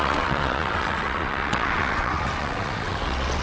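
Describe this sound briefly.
Road traffic passing close by during a bicycle ride, with a steady rumble of wind on the microphone.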